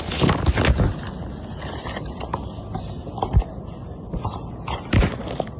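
Smartphone being handled by a long-tailed macaque, heard through the phone's own microphone: scattered knocks and rubbing against the handset. The sharp knocks come about half a second in, around the middle, and loudest a little before the end.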